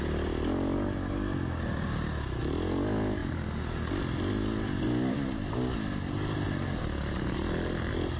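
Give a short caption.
Enduro dirt bike engine ridden hard on a trail, revving up and down over and over as the throttle is opened and closed.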